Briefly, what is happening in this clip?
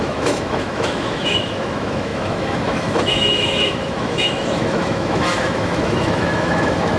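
Metre-gauge Nilgiri Mountain Railway train passing close: the coaches' wheels click irregularly over the rail joints, with a few brief wheel squeals.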